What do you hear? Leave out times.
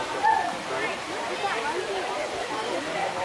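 Indistinct chatter of people's voices.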